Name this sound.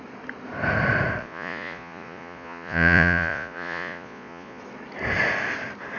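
breathing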